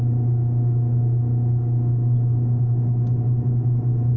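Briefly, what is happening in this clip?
Benchtop metal lathe running, its four-jaw chuck spinning a lead workpiece, with a loud, steady motor hum.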